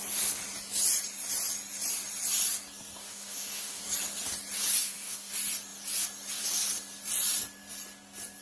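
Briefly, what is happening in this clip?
Numatic Hetty cylinder vacuum cleaner running steadily, a hum with a rushing hiss of suction.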